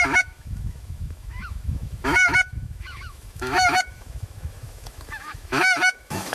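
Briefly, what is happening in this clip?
Geese honking.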